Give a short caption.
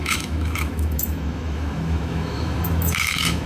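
Small metal battery terminals and a circuit board clicking and clinking as they are handled and set down on a work mat.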